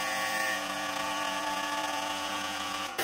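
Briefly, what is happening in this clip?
Axminster Engineer Series metal lathe running, with a steady motor hum and whine as it spins a wooden sander drum on a stainless rod.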